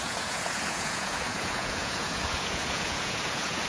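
Small mountain spring waterfall pouring over rocks: a steady, even rush of falling and splashing water.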